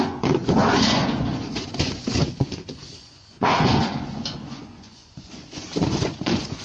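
Footsteps on a wooden deck with knocking, scraping and clattering from cardboard boxes and a metal tub being handled. There are loud thumps about three and a half seconds in and again near the end.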